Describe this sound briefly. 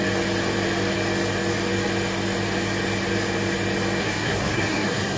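Steady machine hum, a low drone with several constant tones that do not change.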